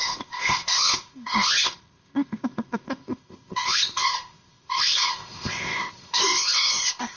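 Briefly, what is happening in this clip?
Plush squeaky toy being chewed by a puppy: rapid runs of high-pitched squeaks, one with each bite, broken by short pauses.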